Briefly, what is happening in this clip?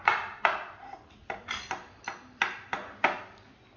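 A toddler's chopsticks banging down repeatedly at a meal.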